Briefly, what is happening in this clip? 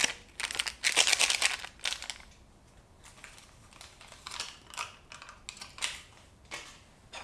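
Kitchen prep sounds: a knife tapping on a wooden cutting board over green onion slices.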